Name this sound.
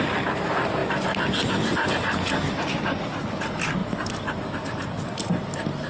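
dog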